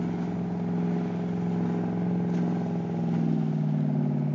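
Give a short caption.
Ramsay Rebel ski boat's engine running at speed.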